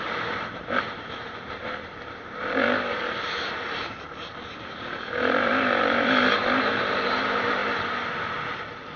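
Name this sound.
dirt bike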